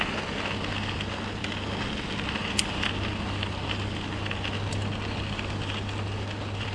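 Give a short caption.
Riding noise from a bicycle moving along a rail trail: wind on the microphone and rolling tyres.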